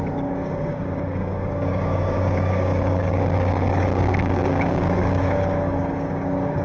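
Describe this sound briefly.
T-80 tank's gas-turbine engine running steadily: a low rumble with a steady whine over it.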